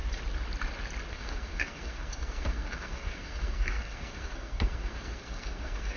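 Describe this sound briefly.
Kayak paddle strokes.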